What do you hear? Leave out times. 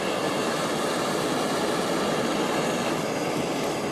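Handheld gas torch burning with a steady loud rushing hiss as it heats a copper battery-cable lug for soldering.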